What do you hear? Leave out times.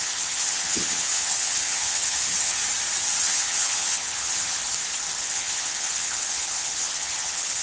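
Chicken adobo sizzling steadily in a steel wok as it fries, with a few sharp clicks of metal tongs against the pan as the pieces are turned.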